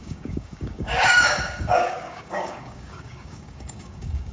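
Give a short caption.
American bully puppy barking during rough play: a run of about six sharp, high barks in uneven bursts.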